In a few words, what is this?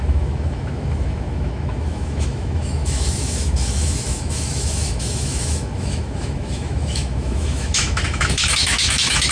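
spray can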